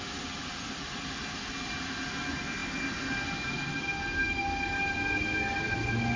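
Trenord E464 electric locomotive moving off slowly past the platform with its regional coaches: a steady whine of several tones from its traction equipment over a low rolling rumble, growing gradually louder.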